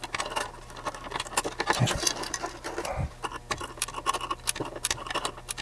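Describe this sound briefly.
Hand reassembly of a metal instrument chassis: small metal parts and a hand tool clicking, tapping and scraping in quick irregular succession.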